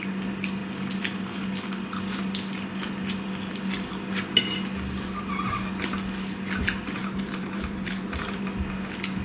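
Close-up eating sounds of someone chewing lettuce salad, with small wet mouth clicks throughout. A metal fork clinks sharply against the plate about four and a half seconds in. A steady low hum runs underneath.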